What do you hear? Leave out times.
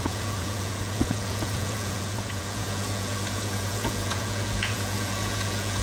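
Small cottage-cheese doughnut balls frying in a pot of hot oil: a steady sizzle with scattered small pops and crackles, over a constant low hum.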